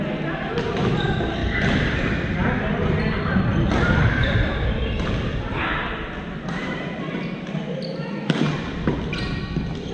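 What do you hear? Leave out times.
Badminton rackets striking shuttlecocks in rallies across several courts: sharp pops at irregular intervals, echoing in a large gym hall over the sound of players' voices.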